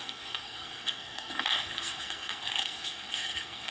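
Plastic slide cover of an Inateck FE2007 2.5-inch drive enclosure being pushed shut by hand: faint handling ticks and one sharp click about one and a half seconds in as the cover goes home.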